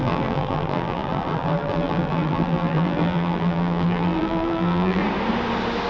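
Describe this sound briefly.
John Deere Pro Stock pulling tractor's turbocharged diesel engine at full throttle pulling the sled.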